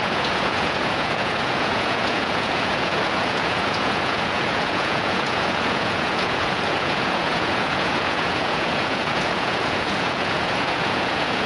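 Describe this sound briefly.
Fairly heavy rain falling steadily, an even hiss of drops on the street and rooftops with no let-up.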